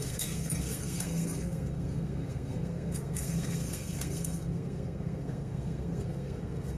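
Soft handling sounds of dough on a metal board: a single sharp tap about half a second in as the knife is laid down on the aluminium board, then a soft rubbing around the middle as a piece of dough is rolled into a ball under the palm on the board. A steady low hum runs underneath.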